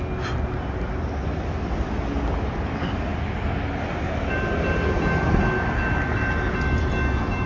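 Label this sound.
crossing bell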